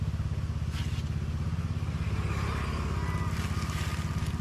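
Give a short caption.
Motor scooter engine running steadily with a low rumble.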